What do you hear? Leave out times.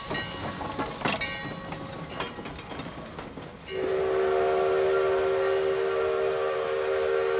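Steam locomotive No. 3 under way.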